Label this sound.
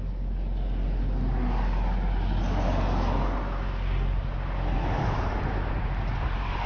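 truck engine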